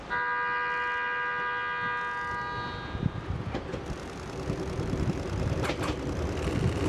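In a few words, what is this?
train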